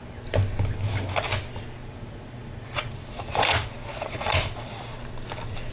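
Paper banknotes rustling and flicking as a stack of bills is handled and squared up by hand, in short separate rustles with a louder one a little past halfway and a sharp tap just after it.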